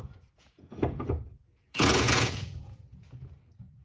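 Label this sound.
impact wrench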